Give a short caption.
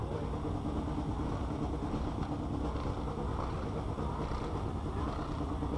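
LS1 5.7-litre V8 in a Holden HQ wagon idling steadily.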